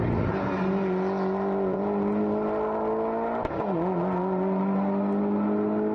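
Race car engine held at high revs as it climbs a hill-climb course, its pitch edging upward and briefly dipping at gear changes about four times, the deepest dip about three and a half seconds in.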